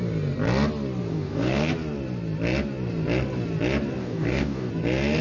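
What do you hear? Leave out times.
Motorcycle engines revving in repeated quick throttle blips.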